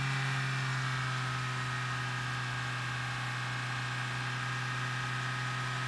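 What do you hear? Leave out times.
Opel Corsa D's 1.2-litre 16-valve A12XER Ecotec four-cylinder petrol engine held at high revs, running with a steady, even drone.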